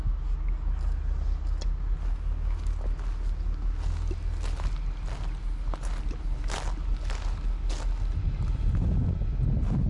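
Footsteps on a dirt path strewn with needles and small stones, with a run of short, sharp crunches in the second half. Under them is a steady low rumble that swells for a second or so a couple of seconds before the end.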